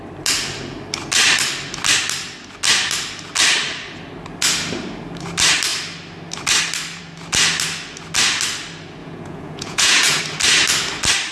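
Sharp wooden clacks, about two a second and sometimes in quick pairs, each with a short ringing tail: the plywood slide mechanism of a UGEARS Wolf-01 rubber-band pistol being worked back and forth by hand.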